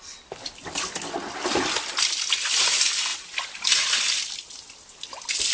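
Water poured from a plastic bucket over a newborn calf, splashing onto its coat and the ground in three pours; the last one stops suddenly near the end.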